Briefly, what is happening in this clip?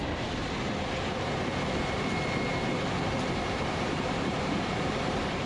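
Next Gen Cat D7 bulldozer's diesel engine (Cat C9.3B) running steadily under work, with its steel tracks clattering. A thin high whine wavers a little in pitch throughout.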